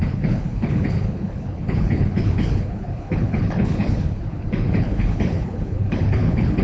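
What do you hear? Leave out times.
Heavy diesel engines of mobile cranes running under load, a steady low rumble with a fast rattle over it.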